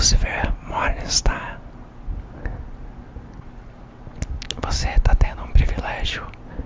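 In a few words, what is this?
whisper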